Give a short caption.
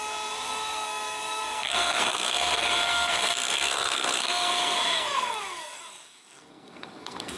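Electric hand mixer starting up with a rising whine, running steadily.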